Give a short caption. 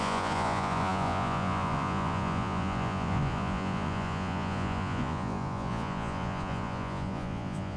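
Diesel locomotive of a stopped coal train idling with a low, steady hum.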